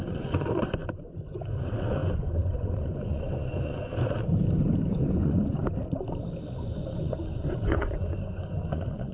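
Underwater sound picked up through a diving camera's housing: a steady low rumble of moving water, broken several times by stretches of bubbling hiss typical of a scuba diver's regulator breathing.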